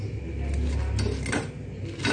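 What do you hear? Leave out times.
A plate of fried vegetable fritters being handled on a stovetop: a few sharp clicks and knocks over a low steady hum.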